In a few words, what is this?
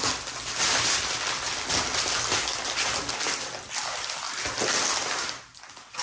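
plastic bag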